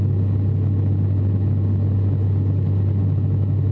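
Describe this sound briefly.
Steady turboprop drone heard inside the cabin of an ATR 72-600 climbing after takeoff: the Pratt & Whitney PW127M engine and its six-blade propeller make a loud, low, even hum with a rushing noise above it.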